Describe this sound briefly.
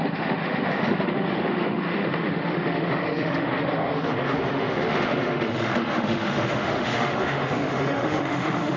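A large military helicopter flying past low overhead, its main rotor and engines making a steady, continuous drone.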